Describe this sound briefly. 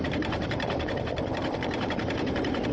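Inch-and-a-half scale, coal-fired Long Island Rail Road H-10 2-8-0 live steam locomotive running along 7½-inch gauge track, heard close up from on the engine: a fast, steady mechanical clatter of the running engine and its wheels on the rails.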